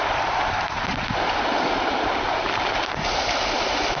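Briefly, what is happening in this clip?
Shallow river running steadily over stones.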